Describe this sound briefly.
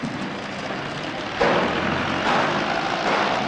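Shipyard machinery noise.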